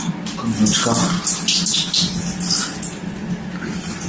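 Water splashing and dripping into a bathtub as the wet media basket of an Aquael Unimax 250 canister filter is lifted out of the canister, in short irregular splashes over a steady low hum.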